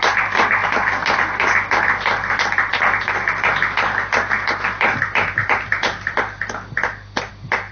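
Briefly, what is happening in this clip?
Audience applauding.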